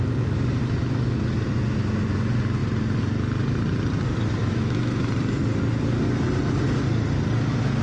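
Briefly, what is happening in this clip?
Quad bike (ATV) engine running loudly and fairly steadily as the quad is ridden off-road.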